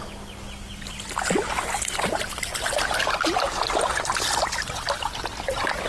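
Small irregular splashes and drips of water as a hooked trout is brought to hand and grabbed at the surface, starting about a second in.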